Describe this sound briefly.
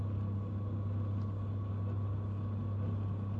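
Quality Camp mini tumble dryer running with its drum tumbling a load of microfiber cloths: a steady low motor and fan hum with a constant high whine over it.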